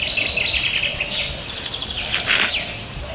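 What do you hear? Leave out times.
Pumpkin leaves (kumro shak) being cut by hand against a bonti, an upright curved kitchen blade.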